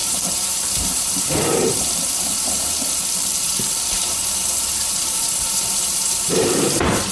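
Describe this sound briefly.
Kitchen tap running cold water, the stream splashing into an empty ceramic sink with a steady hiss.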